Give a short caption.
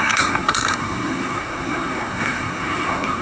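A metal teaspoon clinking lightly against a drinking glass: a few scattered sharp clicks.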